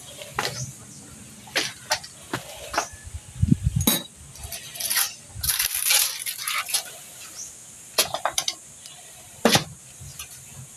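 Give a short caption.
Irregular light clicks, taps and knocks of hands working at the freshly fitted oil filter on a Mitsubishi 4DR5 diesel engine, which is not running.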